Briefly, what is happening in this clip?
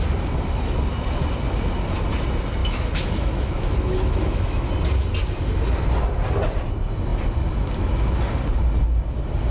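Loaded covered hopper cars of a freight train rolling past close by at steady speed: a heavy, continuous rumble of wheels on rail, with scattered sharp metallic clanks and squeals.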